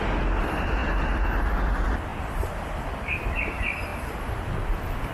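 City street ambience: steady traffic noise with a heavy low rumble that drops away suddenly about two seconds in, and a few short bird chirps soon after.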